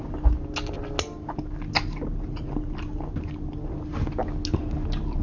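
Close-up chewing and biting of air-fried pork belly (liempo), with short, crisp mouth clicks and crunches at irregular moments.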